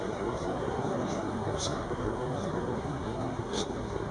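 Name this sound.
weaver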